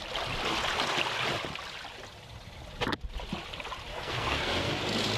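Wind and sea noise on the open deck of a fishing boat, with one sharp knock a little past the middle. A low steady engine hum from the boat comes in near the end.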